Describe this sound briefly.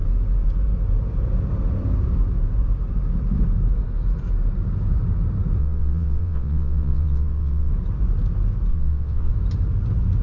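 Audi A1 1.6 TDI four-cylinder diesel running under way, with tyre and road noise: a steady low rumble.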